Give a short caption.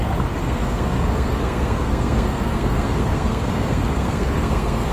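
Steady, even machine noise from an automatic quilting and bedding production line running.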